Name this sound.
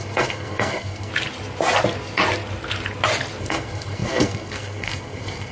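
spatula stirring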